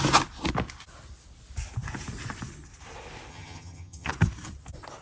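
Hands handling and smoothing a fabric-topped playmat flat on a table: a rustle at the start, then soft handling noise and two light knocks near the end.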